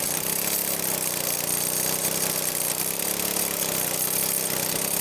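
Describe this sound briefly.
Small gasoline engine of a wakeboard winch running under load as it tows a rider across the water, its pitch wavering up and down.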